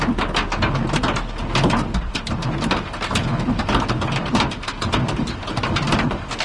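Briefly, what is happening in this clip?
Hail and heavy rain pelting a car's roof and windshield, heard from inside the car: a loud, dense, unbroken clatter of hard impacts over a low rumble.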